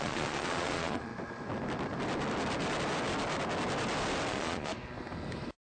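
Loud wind noise buffeting the microphone on a tuned CPI scooter riding at full speed, with the engine running underneath. It cuts off abruptly shortly before the end.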